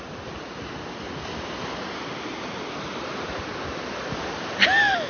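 Ocean surf washing steadily onto a sandy beach, with wind buffeting the microphone. About four and a half seconds in, a short, louder voice cuts in with a few rising-and-falling sounds.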